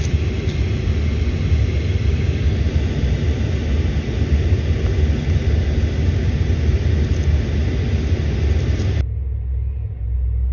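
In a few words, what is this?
rain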